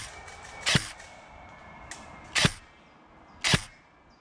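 Airsoft gun firing four single shots at uneven intervals, each a sharp, short crack close by.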